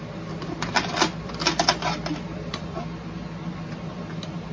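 Plastic clicks and rattles as a power cord is pulled out of the boombox's plastic rear cord compartment, in a quick cluster about a second in, then a few scattered clicks. A steady low hum runs underneath.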